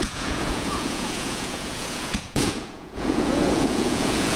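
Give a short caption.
Aerial fireworks bursting: about six sharp bangs at irregular intervals, two of them in quick succession, over a steady background hiss.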